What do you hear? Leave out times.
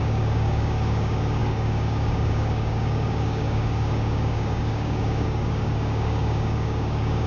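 Cessna 172's single piston engine and propeller running steadily in flight, heard inside the cockpit as a loud, constant low drone over rushing air noise.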